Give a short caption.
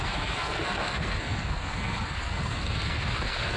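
Strong wind buffeting the microphone, with water rushing and splashing along the hull of a sailing canoe running before breaking waves. The noise goes on without a break, the low rumble rising and falling with the gusts.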